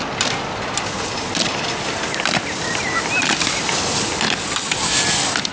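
Skis scraping and clattering over dry-slope brush matting as two slalom racers pass, with scattered sharp clicks and knocks; the hiss of skis sliding grows louder about four and a half seconds in as a skier goes by close.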